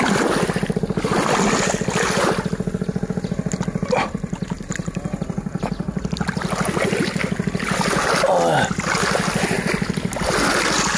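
Hands splashing and squelching through muddy rice-paddy water while feeling for fish, in irregular bursts. A steady low engine hum runs underneath.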